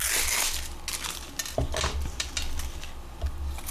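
Hands handling a plastic-wrapped jar of texture paste: a short crinkling rustle at the start, then a few small sharp clicks and taps about two seconds in.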